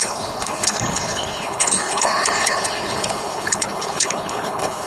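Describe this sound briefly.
Scattered small metallic clicks and ticks of pliers working on a steel brake line and its fitting.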